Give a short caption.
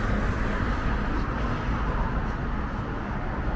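Road traffic passing on a busy multi-lane city street: a steady mix of engine hum and tyre noise.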